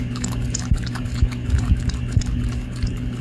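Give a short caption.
A dog lapping water from a stainless steel bowl: irregular wet laps and small clicks.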